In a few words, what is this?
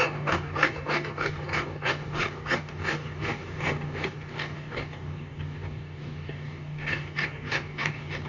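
snow scraper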